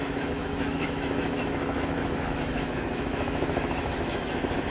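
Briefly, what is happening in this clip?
LNER A4 Pacific steam locomotive hauling coaches slowly towards the listener over pointwork, its wheels clattering over the rail joints against a steady running noise and a low hum.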